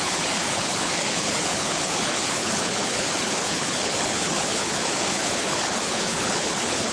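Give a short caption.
Loud, steady rush of water flowing over rock in a shallow stream.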